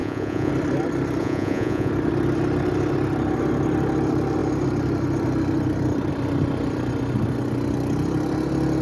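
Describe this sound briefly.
ATV (quad bike) engine running steadily at cruising speed with an even drone that barely changes pitch.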